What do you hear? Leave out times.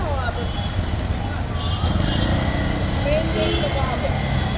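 Street traffic: a steady low engine rumble from passing motorbikes and auto-rickshaws, with scattered voices in the background.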